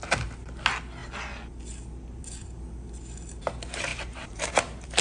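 Chef's knife cutting through a roast chicken and knocking on a plastic cutting board, with metal tongs clicking, as a dozen or so irregular sharp clicks over a steady low hum.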